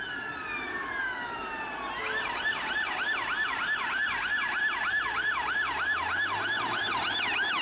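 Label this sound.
police siren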